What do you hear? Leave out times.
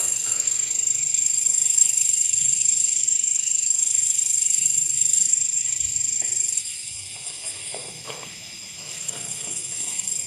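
Night insects trilling.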